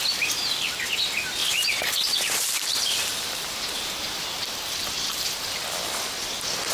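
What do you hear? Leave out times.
Small songbirds chirping over the steady rush of a stream.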